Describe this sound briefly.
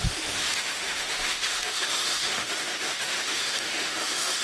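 Sandblasting gun blasting abrasive grit with compressed air onto a moped frame.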